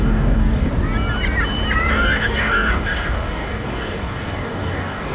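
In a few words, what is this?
birds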